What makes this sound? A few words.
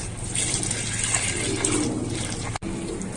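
water pouring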